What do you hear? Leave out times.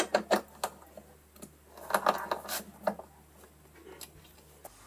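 Small knurled brass wheel clicking and scraping against steel vice jaws as it is pressed and turned by hand to pinch off the burr left by parting.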